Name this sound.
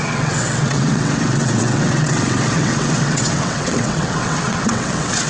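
ambience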